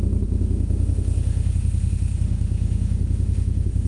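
Quad (ATV) engine running steadily at low revs, with a rapid, even exhaust pulse.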